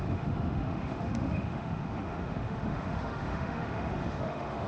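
Steady low rumble of outdoor city ambience: distant traffic mixed with wind on the microphone, with four faint short high peeps in the first couple of seconds.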